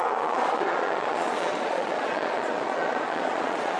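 A dog barking, loudest in the first second, over the steady chatter of a crowded show hall.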